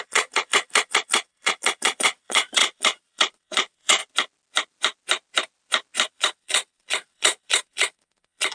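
Kitchen knife chopping green papaya on a cutting board: a quick, even run of strokes, about three or four a second, that stops shortly before the end.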